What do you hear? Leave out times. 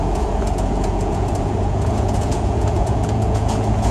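City bus on the move, heard from inside: a steady rumble of engine and road noise with frequent rattling of the bodywork and fittings.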